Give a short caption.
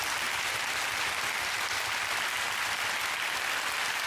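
Concert audience applauding.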